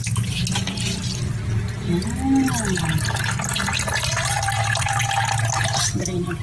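Water dripping and trickling as rinsed, boiled elbow macaroni drains in a strainer, with scattered light clicks over a steady low hum. A short whine rises and falls about two and a half seconds in.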